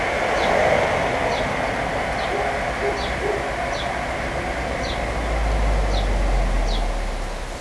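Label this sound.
bird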